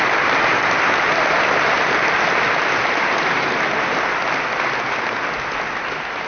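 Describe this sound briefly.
Audience applauding.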